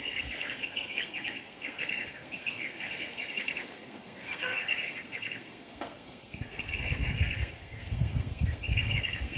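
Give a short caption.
Birds chirping in repeated short bursts of rapid high chatter.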